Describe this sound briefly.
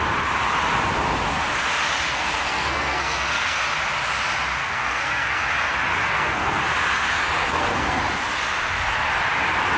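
Airbus A380 on final approach, its four jet engines giving a steady roar as it comes toward the listener.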